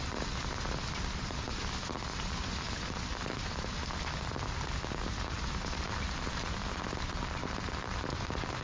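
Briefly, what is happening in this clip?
Steady rain, with many sharp taps of drops striking an umbrella held overhead.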